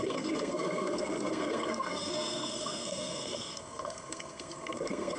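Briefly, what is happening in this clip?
Scuba diver breathing through a regulator.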